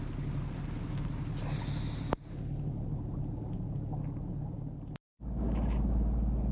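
Small boat's outboard motor running steadily under way, a low engine hum. It breaks off for an instant about five seconds in and comes back as a louder, deeper rumble.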